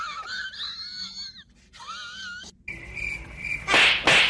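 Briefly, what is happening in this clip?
Cat meowing: two drawn-out, wavering, raspy meows.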